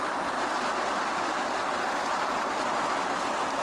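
Steady rush of a creek's running water, an even hiss with no breaks.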